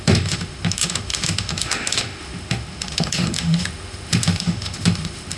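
Irregular clicks and taps from handling a Takara Masterpiece MP-36 Megatron transforming figure, its parts and joints clicking as the skirt panel is worked open; the sharpest click comes shortly after the start.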